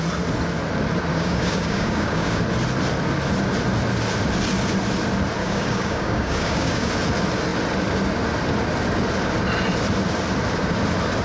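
Steady road and engine noise inside a moving car's cabin, with a low steady hum under it.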